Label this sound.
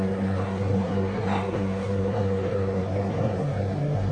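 machine hum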